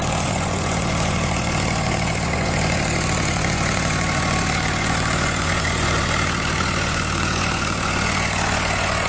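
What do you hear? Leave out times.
Eicher 380 tractor's diesel engine running steadily as the tractor drives through a flooded paddy field on cage wheels, growing louder as it approaches.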